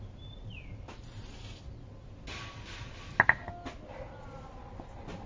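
Powdered sugar being scraped together by hand on a stone grinding slab, then two quick metallic clinks with a short ring about three and a half seconds in, from the steel mixing bowl being knocked. A faint falling bird whistle near the start.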